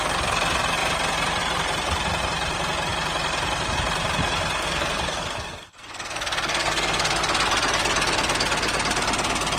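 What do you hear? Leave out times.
Tractor engine running steadily.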